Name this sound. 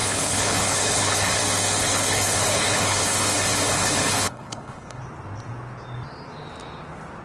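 belt sander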